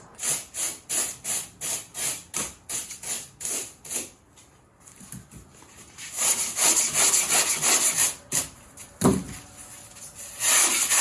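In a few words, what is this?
foam sanding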